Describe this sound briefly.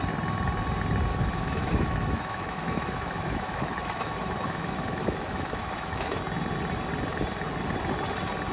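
Petrol engine of a 7.25-inch gauge miniature T Class locomotive running under load as the train pulls away.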